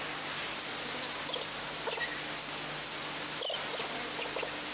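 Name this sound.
insect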